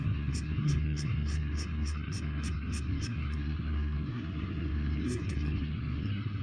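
A small pad rubbed back and forth over a plastic model-kit part, smoothing its putty-filled seams: a run of short scratchy strokes, about three a second, for a few seconds, with one more stroke later, over a steady low hum.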